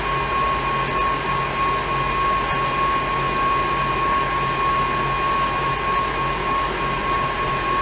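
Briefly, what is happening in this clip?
Bicycle on an indoor trainer whirring under hard, steady pedalling at a cadence above 90 rpm, with a constant high whine over the rushing noise.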